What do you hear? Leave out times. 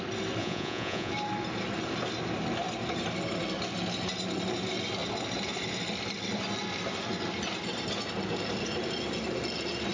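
Two-car electric street tram rolling past close by on its rails, its steel wheels clattering over the track.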